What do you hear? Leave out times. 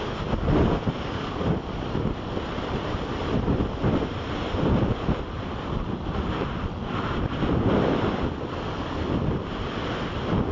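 Wind noise from airflow rushing over an action camera's microphone mounted on a flying RC sailplane's fuselage: a steady rush that swells and fades irregularly, with no clear motor whine.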